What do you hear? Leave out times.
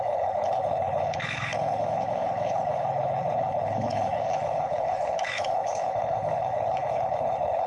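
HUINA remote-control toy excavator whirring steadily as its electric motors work the boom and bucket.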